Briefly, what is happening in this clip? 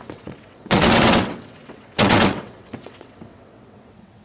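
Twin-mounted M2 Browning .50-caliber machine guns firing in short bursts, one after another.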